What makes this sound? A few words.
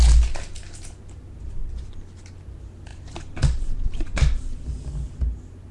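foil wrapper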